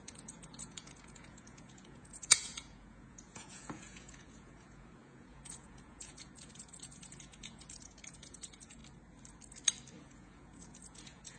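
A metal spoon clicking and scraping against a stainless steel ring mould and pan while spooning and pressing risotto into the mould, with two sharper metal clinks standing out.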